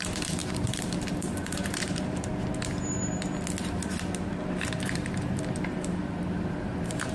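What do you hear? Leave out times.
Mini KitKat's plastic wrapper crinkling and tearing as it is handled and peeled open, a run of sharp crackles, over a faint steady hum.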